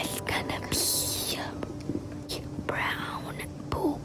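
A girl whispering a phrase: breathy, unvoiced hissing syllables. The loudest comes about a second in and another near three seconds, with a few soft clicks between.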